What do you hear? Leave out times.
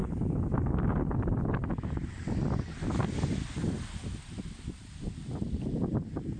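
Wind buffeting the phone's microphone in a loud, gusting low rumble, over small waves washing onto a sandy beach.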